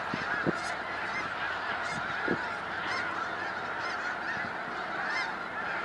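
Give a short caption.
A huge flock of snow geese honking in a dense, unbroken chorus of overlapping calls.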